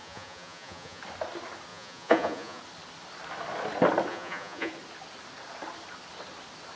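Polar bear knocking a large toy ball about with its paws and mouth on a concrete ledge. There is one sharp knock about two seconds in, then a cluster of knocks and scuffs around three and a half to four and a half seconds in, over a steady background hiss.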